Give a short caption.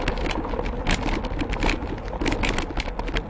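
Mountain bike rolling over a dirt trail: a steady tyre-and-drivetrain noise with frequent clicks and rattles as the bike and its handlebar-mounted camera jolt over bumps.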